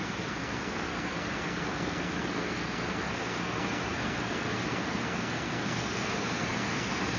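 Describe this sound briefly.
Tunnel car wash equipment running: a loud, steady rush of spraying water and cloth brushes over a low hum of pumps and motors.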